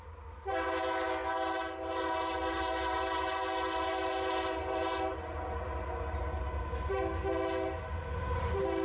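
Approaching diesel freight locomotive sounding its air horn: one long blast of about five seconds starting about half a second in, then several shorter blasts near the end, over a steady low rumble.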